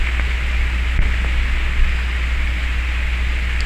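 Steady hiss with a low hum underneath, the recording's own noise floor, with one faint click about a second in.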